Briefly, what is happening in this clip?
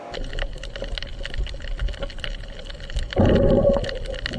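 Underwater sound on a shallow coral reef, heard through the camera: a steady crackle of many small clicks over a faint hiss.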